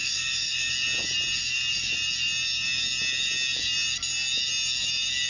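Stick welding on a steel pipeline joint: the arc runs steadily with a high, buzzing hiss over a low hum.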